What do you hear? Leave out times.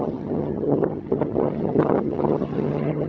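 Turbocharged BMW E46 3.0 straight-six on a straight-piped exhaust, revving up and down hard while drifting.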